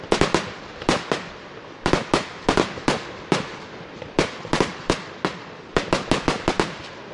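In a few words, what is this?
fireworks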